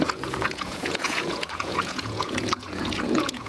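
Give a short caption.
Kunekune piglets eating peeled banana from a hand, grunting, with a quick, irregular run of wet chewing clicks.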